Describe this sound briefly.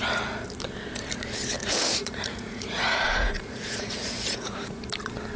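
A woman breathing sharply through her mouth in a few short hissing breaths.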